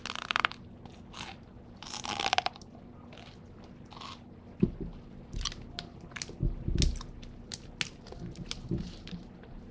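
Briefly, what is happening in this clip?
Freeze-dried saltwater taffy being bitten and chewed close to a microphone, with a crunchy sound.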